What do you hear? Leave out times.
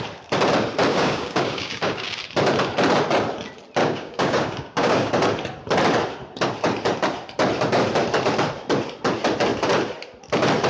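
Fireworks display: aerial shells bursting in a dense, rapid barrage of loud bangs and crackles.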